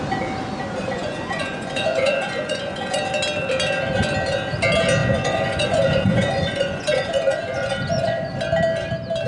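Many livestock bells clanking and ringing together, a dense jangle of overlapping tones that builds up about a second in.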